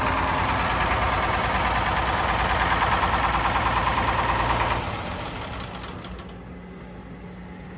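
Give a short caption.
Detroit Diesel engine of an old Mudcat dredge running hard and steady.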